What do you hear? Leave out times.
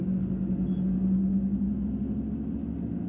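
Road traffic heard from inside a moving car: a steady engine hum over tyre rumble.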